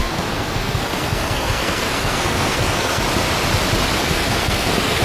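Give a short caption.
Creek water rushing over a small waterfall between rock ledges: a steady, loud rush of falling water.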